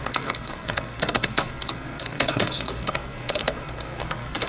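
Typing on a computer keyboard: irregular runs of key clicks, several a second, with a few louder strokes in the middle.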